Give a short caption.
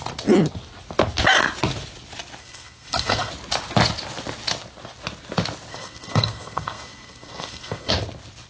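Hyacinth macaw biting and ripping at a fabric slipper.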